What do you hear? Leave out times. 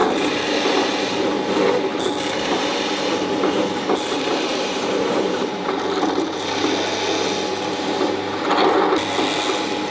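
Drill press running, its 8 mm brad point bit boring a series of dowel holes into a timber rail and a veneered panel. A steady motor hum lies under the rasp of the bit cutting, which swells and eases with each hole.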